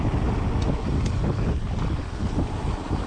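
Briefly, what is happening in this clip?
A mountain bike riding down a gravel and dirt trail: continuous rumble and rattle of tyres and frame, with wind on the microphone.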